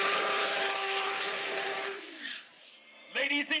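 Drag car's engine held at steady high revs while the rear tyres spin in a smoky burnout, with a loud hiss of tyre noise over it; a little over two seconds in the revs drop away and the engine falls quiet.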